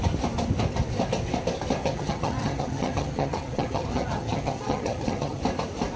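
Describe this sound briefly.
A steel ladle scraping and clanking rapidly against a wok as rice is stir-fried, over a steady hiss of sizzling and the gas burner's flame.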